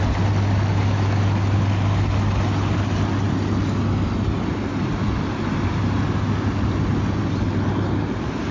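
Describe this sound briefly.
A quiet stretch with a steady low hum.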